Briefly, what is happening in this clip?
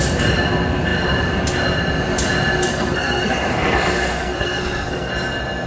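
Amtrak passenger train sounds at a station: first a fainter passage with steady tones and a run of regular clicks.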